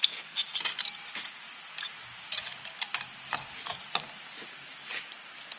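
Irregular small metallic clicks and clinks as the camshaft, cam gear and timing chain are handled in the cylinder head of a Polaris RZR 170 engine. The clicks bunch up near the start and again in the middle, then thin out.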